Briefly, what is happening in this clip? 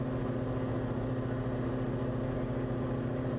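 Diamond DA40 single-engine piston airplane's engine and propeller running at takeoff power, heard from inside the cockpit: a loud, steady drone at one unchanging pitch through the takeoff roll and climb-out of a touch and go.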